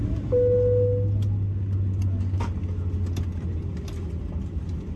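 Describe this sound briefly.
Boeing 737-700 cabin noise.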